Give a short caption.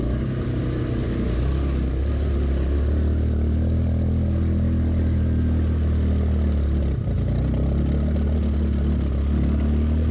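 ATV engine running and revving as the quad rides through mud.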